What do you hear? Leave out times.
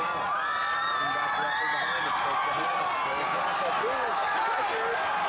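Football-game crowd shouting and cheering, many voices at once, with no single voice standing out.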